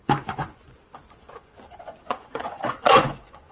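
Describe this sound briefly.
Rusty pressed-steel 1960s Nylint Econoline toy truck handled on a wooden workbench: scattered scrapes and knocks of metal on wood.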